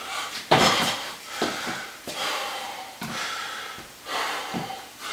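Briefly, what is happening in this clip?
A man panting hard from exertion during burpees.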